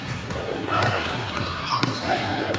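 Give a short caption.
A basketball bouncing on a hardwood gym floor, a few sharp thuds, over voices echoing in the large hall.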